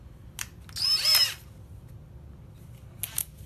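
Cordless drill motor spinning in a few short bursts, the longest and loudest, a brief whine, about a second in, with shorter blips near the end.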